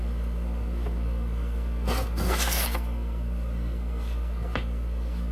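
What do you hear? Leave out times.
Shop-made wooden grooving plane cutting a groove along a board.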